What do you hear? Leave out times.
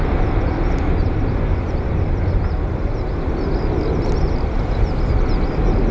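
Boeing 777-200 twin jet engines at takeoff thrust as the airliner lifts off and climbs away: a loud, steady low rumble.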